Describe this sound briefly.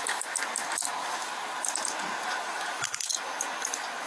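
Metal handcuffs clinking and ratcheting shut around a person's wrists behind her back.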